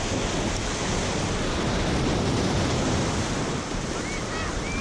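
Shore-break surf washing up the sand, swelling about halfway through, with wind buffeting the microphone. A few short bird calls come near the end.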